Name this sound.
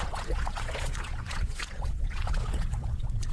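water splashing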